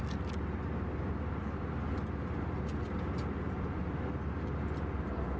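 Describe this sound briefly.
Steady airliner cabin noise of an Airbus A319 in flight: a deep engine and airflow drone.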